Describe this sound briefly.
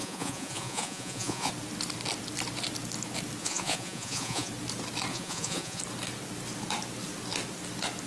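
A Havanese dog gnawing on a chew.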